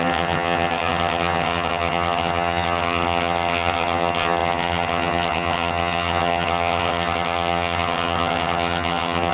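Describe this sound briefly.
Freight train's container and flat wagons rolling past, with a steady rumble and clatter of wheels on the rails.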